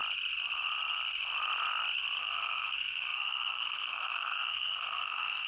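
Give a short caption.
A chorus of spadefoot toads calling.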